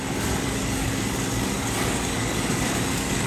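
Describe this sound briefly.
Utsunomiya Light Line electric tram running along its track.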